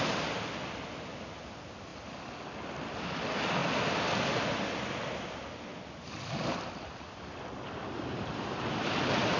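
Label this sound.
waves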